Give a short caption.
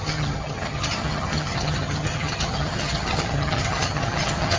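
A LEGO train running across plastic track and switches.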